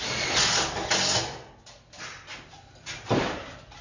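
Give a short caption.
Cement sheet being cut with long-handled hand shears, a run of sharp crunching snips and knocks. Later come further knocks and two longer rasping scrapes as sheets are handled and fitted.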